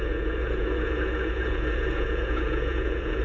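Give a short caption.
Ultralight aircraft's pusher engine running steadily as it taxis.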